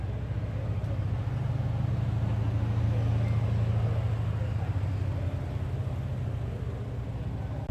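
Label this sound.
car engine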